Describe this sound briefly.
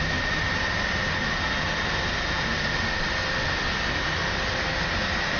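Steady droning noise with a constant high-pitched whine and a fainter lower tone.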